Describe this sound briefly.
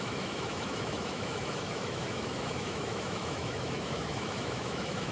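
Steady, unbroken rush of water pouring out of a dam's spillway gates and churning through the rapids and rocks below it.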